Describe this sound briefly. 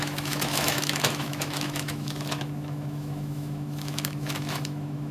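Thin plastic shopping bag rustling and crinkling in irregular bursts as a tabby kitten crawls and shifts about inside it.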